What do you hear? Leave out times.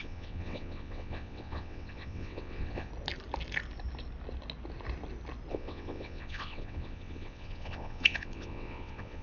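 A person chewing and biting food eaten by hand, close to the microphone.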